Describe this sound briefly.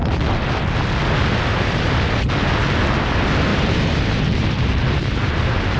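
Loud, steady rush of airflow buffeting the microphone of a camera mounted on a hang glider's wing during the low final glide to landing.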